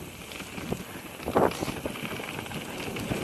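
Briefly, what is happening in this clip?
Mountain bike riding down a rocky gravel forest trail: tyres on loose stone and the bike rattling over bumps, with wind noise on the microphone.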